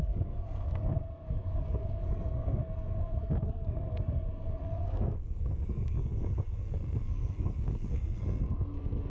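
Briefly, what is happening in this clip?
Wind buffeting the action-camera microphone as a heavy rumble, with an electric mountain bike's motor whining steadily under pedal assist and cutting out several times. Knobby tyres and the bike rattle with short clicks over the dirt trail.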